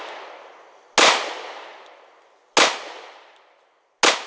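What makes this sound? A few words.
gunshot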